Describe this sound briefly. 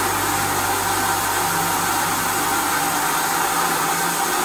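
High-pressure drain jetter running, its water jet spraying through a turbo drill nozzle inside a blocked toilet drain pipe: a steady rushing hiss with a low hum underneath.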